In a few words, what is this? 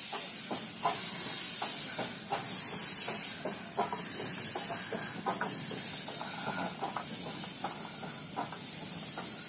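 steam locomotive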